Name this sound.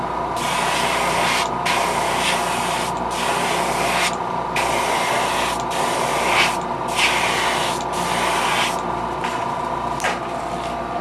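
airbrush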